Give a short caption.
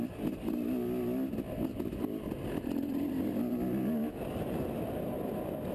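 Yamaha YZ250 two-stroke single-cylinder motocross engine being ridden hard, revving up and dropping back over and over.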